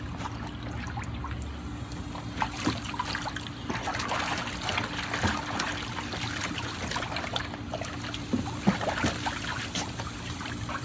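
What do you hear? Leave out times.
A dog's paws splashing and sloshing water in a shallow plastic kiddie pool as it steps and paws about, with many small splashes one after another.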